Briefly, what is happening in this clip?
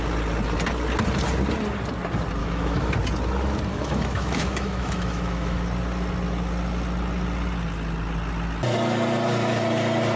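Big John Deere farm tractor's diesel engine running under load as it drives over a car, with its pitch rising and falling a few times and several sharp cracks of the car body crushing.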